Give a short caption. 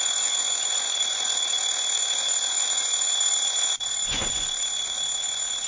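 Phone alarm ringing: a steady high-pitched tone that goes on without a break.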